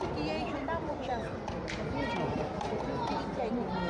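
Sharp wooden clicks and knocks of chess pieces being set down and mechanical chess-clock buttons being pressed in fast blitz play, about five in the span, the loudest a little under three seconds in. Murmured voices of many people run underneath.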